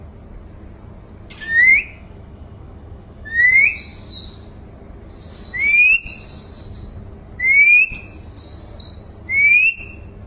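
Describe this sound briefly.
Alexandrine parakeet whistling.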